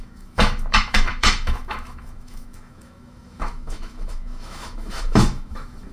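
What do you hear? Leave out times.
Handling noises.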